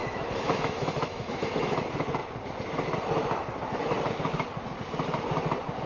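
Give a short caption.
A train passing close by at speed.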